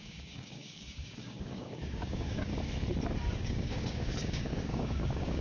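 Wind rushing over the microphone at an open window of a moving passenger train, over the train's running noise; the wind grows louder about two seconds in. A few short clicks come later on.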